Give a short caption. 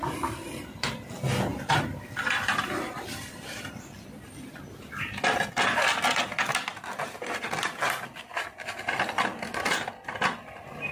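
Plastic cover of a safety breaker being fitted and screwed on: irregular clicks, taps and scrapes of hard plastic and a screwdriver against the box.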